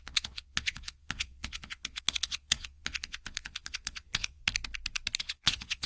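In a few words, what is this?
touchscreen tapping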